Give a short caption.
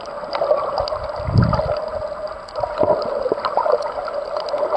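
Muffled water noise heard from a camera filming underwater.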